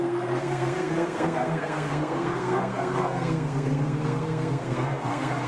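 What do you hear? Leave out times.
Several small race cars' engines running hard together as the pack laps the oval, their pitches rising and falling with each car's revs.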